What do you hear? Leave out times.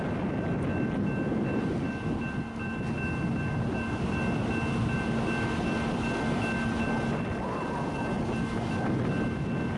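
Steady diesel engine drone with constant whining tones, over a broad rushing noise, from an idling diesel locomotive and a fire apparatus pumping water through an aerial hose stream. The level stays even throughout.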